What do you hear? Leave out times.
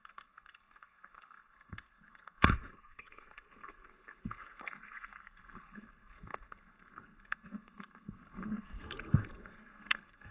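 Underwater sound as picked up by a diving camera.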